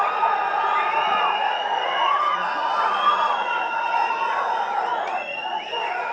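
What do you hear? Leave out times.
A large crowd cheering and shouting without a break, many voices overlapping in long drawn-out yells.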